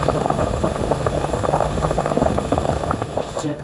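Fish steaks boiling in broth in a metal pot, the liquid bubbling and crackling at a steady rolling boil. The bubbling drops away near the end.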